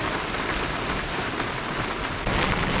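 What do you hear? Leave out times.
Heavy rain pelting the water and the boat, with gusty wind rumbling low underneath.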